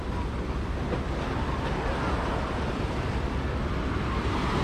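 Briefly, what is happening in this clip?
Sea surf breaking and washing up a pebble beach.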